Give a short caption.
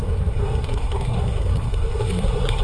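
Cabin cruiser's engine running at low speed, a steady low drone with scattered light ticks and rattles.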